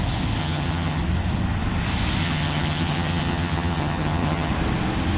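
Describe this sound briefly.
Engines of a twin-engine business jet running at takeoff power: a steady, loud rushing noise with a deep rumble underneath.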